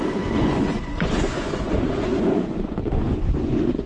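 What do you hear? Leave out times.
Wind buffeting the microphone while a snowboard rides down a firm, hard-packed groomed slope, with a steady rushing scrape of the board over the snow.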